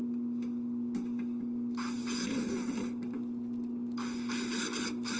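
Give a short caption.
Cordless drill/driver running in several short bursts as it drives Phillips screws into a refrigerator's sheet-metal rear panel.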